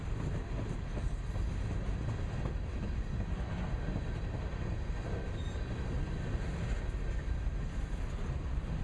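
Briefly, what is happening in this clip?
Freight cars of a mixed manifest train (gondolas, flatcars, covered hoppers) rolling past at close range: a steady low rumble of steel wheels on rail.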